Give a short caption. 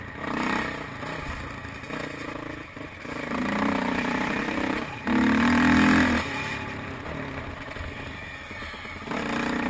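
Dirt bike engine running along a trail, repeatedly revving up and easing off.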